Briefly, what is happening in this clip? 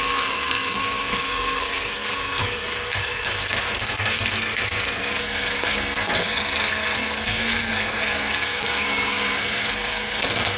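A revolving K'nex ball machine running: its plastic gears whir steadily as the structure turns.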